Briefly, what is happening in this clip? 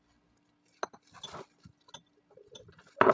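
Intermittent rustling and crinkling of disposable plastic food gloves as hands handle soft bread rolls, with a few sharp clinks of a plate or bowl. A faint steady low hum runs underneath.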